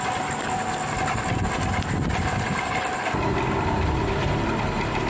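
Radio-controlled WPL D12 mini truck driving: its small electric motor and gear drivetrain whirring while the tyres roll over rough pavement. After a change about three and a half seconds in, the sound becomes a steadier low rumble.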